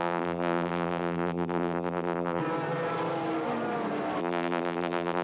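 A pack of stock cars racing past with their V8 engines at full throttle. Several engine notes overlap, rising and falling in pitch as the cars go by.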